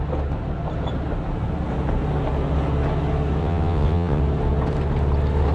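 Volkswagen Vanagon camper van driving slowly up a dirt track and past, its engine running steadily under light load with its tyres rolling over dirt and stones, a little louder near the end as it draws alongside.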